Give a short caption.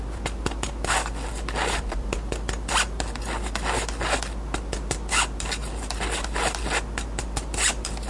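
Fine-mesh metal sieve shaken over a glass bowl, sifting flour.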